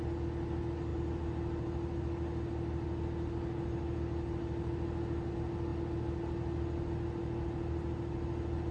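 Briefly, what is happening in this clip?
Mercedes-Benz Citaro C2 LE city bus heard from inside the cabin while driving at a steady speed: an even engine and road drone with a steady whine held at one pitch.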